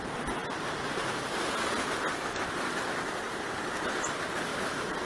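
Steady rushing of a swollen, muddy river flowing below: an even noise with no distinct events.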